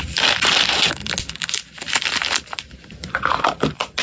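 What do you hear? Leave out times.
Small plastic snack bags crinkling as they are handled, amid many short sharp clicks and taps from handling plastic packaging and a lidded plastic food container.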